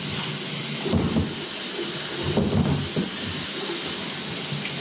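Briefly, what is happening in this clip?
Tap water running steadily onto a large woven bamboo tray as it is rinsed and scrubbed by hand in a sink, with a few knocks as the tray is shifted and tilted.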